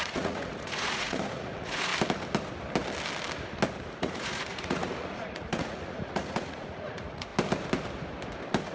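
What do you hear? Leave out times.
Aerial firework shells bursting in rapid succession.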